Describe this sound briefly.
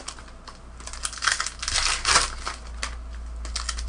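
Trading card packs (2016 Panini Contenders Draft Picks) being torn open by hand, their wrappers crinkling in a string of short rustling bursts.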